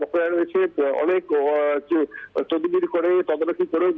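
Speech only: a man talking continuously.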